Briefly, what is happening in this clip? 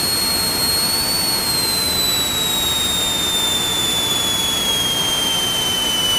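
Cockpit audio of a Commander light aircraft landing: a high, thin whine over a steady hiss.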